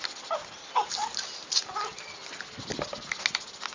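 Light splashing and dripping of water in a plastic basin as wet legs are rubbed by hand, with a few short animal calls in the background.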